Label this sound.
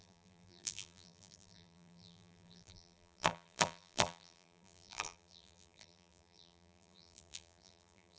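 tap water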